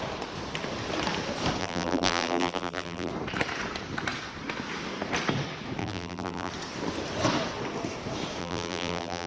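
Ice hockey play: skates scraping and carving on the ice, broken by irregular sharp clacks and thuds of sticks, puck and boards.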